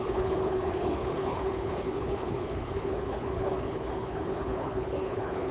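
MTR M-Train electric multiple unit running between stations, heard from inside the passenger car: a steady rumble of wheels and running gear with a steady hum over it, a little louder near the end.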